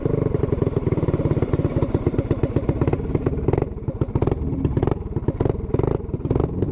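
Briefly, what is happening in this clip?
Mini bike's single-cylinder Predator engine with a stage 4 trumpet exhaust, running under way and rising and falling in pitch as the throttle opens and closes.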